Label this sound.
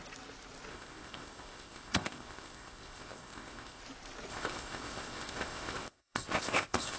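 rain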